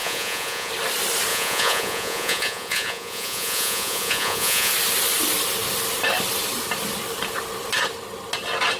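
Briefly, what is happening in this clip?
Chicken pieces sizzling in a black wok while a metal spatula stirs and scrapes them around the pan, a steady frying hiss with frequent sharp scrapes and clicks.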